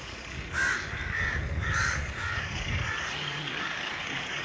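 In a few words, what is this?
bird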